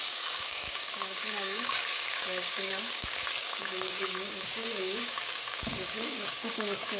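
Green chillies, garlic, ginger and turmeric sizzling in hot oil in a pot, a steady frying hiss, with scattered light clicks of a spoon stirring them.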